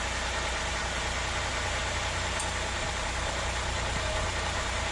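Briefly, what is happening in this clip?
Heavy diesel engine idling, a steady low drone that stays even throughout.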